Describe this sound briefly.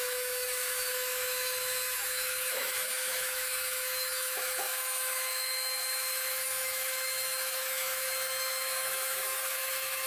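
Wen rotary tool in an Edgetune Pro II sharpener running at a steady high whine as its grinding stone is run along a snowboard's steel edge.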